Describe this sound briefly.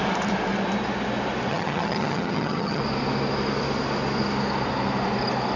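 Jeep Wrangler JL Rubicon engine running under way, heard from inside the cabin with road and wind noise.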